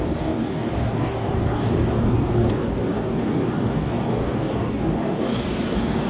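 Keihan 3000 series train standing at a station platform: a steady rumbling hum of the train and platform, with a low hum that comes in for a second or two about half a second in.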